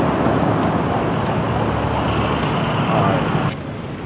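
Steady outdoor street noise of road traffic, dropping off abruptly near the end.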